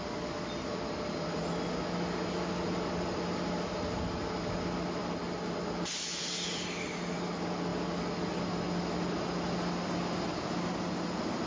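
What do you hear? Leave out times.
EF66 electric locomotive pulling away from a standstill with a train of new unpowered EMU cars, its running noise building and growing louder, with a rising whine as it gathers speed.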